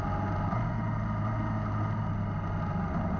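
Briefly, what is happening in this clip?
Inline-four sport motorcycle engine running while riding, with wind noise.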